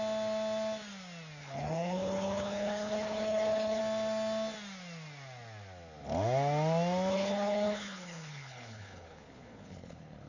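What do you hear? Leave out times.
Maruyama MBS 2630T brush cutter's two-stroke engine idling.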